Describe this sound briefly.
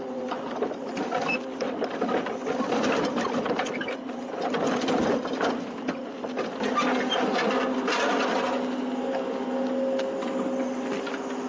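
Truck-mounted grapple crane working scrap metal.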